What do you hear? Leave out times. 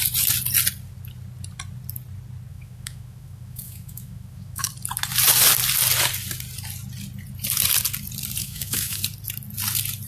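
Dry leaves and brush crunching and rustling in short bursts.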